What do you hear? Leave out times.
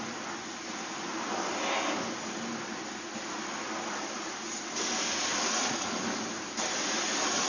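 Carpet-extraction cleaning wand on a vacuum hose, drawn in strokes across wet carpet.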